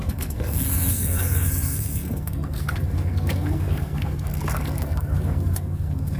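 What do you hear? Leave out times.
A steady low engine drone runs throughout, with light scattered clicks and faint voices over it.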